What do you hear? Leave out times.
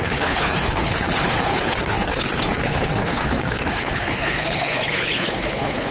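Go-kart heard from the driver's seat, its engine pitch dropping going into corners and climbing again on the straights several times. Rumble and wind noise on the microphone run underneath.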